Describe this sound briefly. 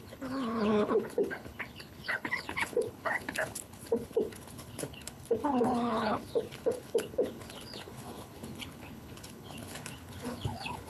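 A flock of chickens clucking as they feed.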